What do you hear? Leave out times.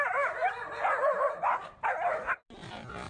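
A dog yelping and whining in high, wavering cries, in two bouts.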